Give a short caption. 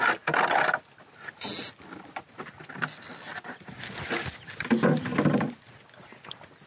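Hands rummaging for and handling small outboard parts and tools.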